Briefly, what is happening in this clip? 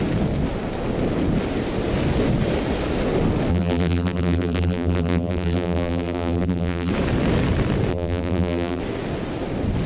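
Wind rushing over a goggle-strap-mounted action camera's microphone while skiing downhill, a steady low rumble.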